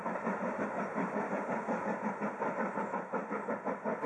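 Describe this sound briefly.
Steam locomotive hauling a train of coaches, with a steady rhythmic beat and the clatter of coach wheels on the rails.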